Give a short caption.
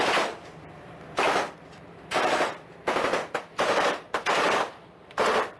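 A steady rumble.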